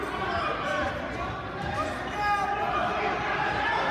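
Echoing gymnasium noise during a wrestling bout: scattered voices from the crowd and mat side, with dull thuds from the wrestlers' feet and bodies on the mat.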